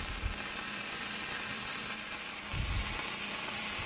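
Self-shielded flux-cored wire-welding arc running steadily as a bead is laid, an even high-pitched sizzle that cuts off abruptly at the end when the arc stops.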